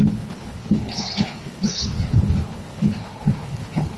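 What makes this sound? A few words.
footsteps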